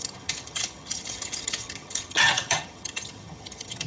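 Scissors cutting a glued paper flap, with paper and card crinkling and small clicks, and a louder run of crackles about two and a half seconds in.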